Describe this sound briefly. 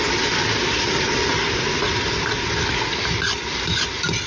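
Sliced yellow onions and baby carrots sizzling in a hot stock pot.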